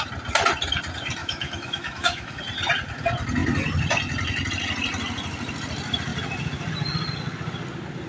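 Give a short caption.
Mixed road traffic crossing a railway level crossing: motorcycle and small truck engines running, with sharp clatters and rattles now and then as vehicles bump over the rails.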